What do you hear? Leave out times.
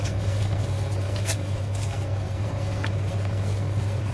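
Steady low mechanical hum with a faint higher tone, like a fan or appliance motor.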